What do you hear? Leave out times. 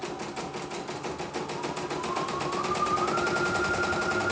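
CNY E900 computerized embroidery machine stitching a design, its needle going up and down in a rapid, even clatter.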